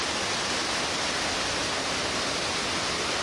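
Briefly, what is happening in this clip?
Steady rushing of a fast mountain river, an even, continuous noise.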